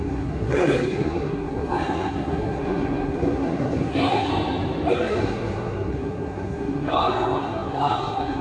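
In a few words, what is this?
drill team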